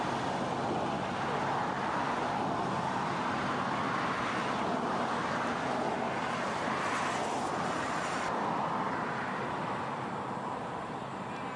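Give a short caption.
Heavy diesel machinery running steadily: a Caterpillar hydraulic excavator working with a dump truck.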